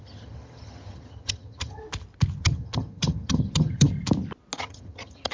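Stone pestle pounding fried onions, coriander and garlic in a marble mortar: a run of sharp knocks with a dull thud under each, about three or four a second, starting about one and a half seconds in. Near the end it turns into rougher grinding and scraping as the mix is crushed to a paste.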